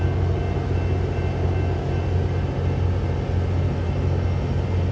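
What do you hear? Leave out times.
Diesel locomotive idling close by: a steady low rumbling hum with faint steady whining tones above it, unchanging throughout.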